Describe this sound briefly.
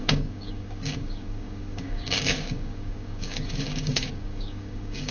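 Stick arc welder striking short arcs to tack small steel pieces.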